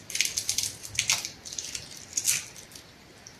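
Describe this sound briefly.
Fingers peeling the dry, papery skin off a garlic clove: faint crackly rustles in a few short spells, the skin coming away easily.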